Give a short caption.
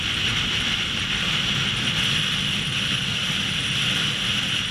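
Steady road and wind noise from a car cruising at highway speed: an unbroken high hiss over a low rumble.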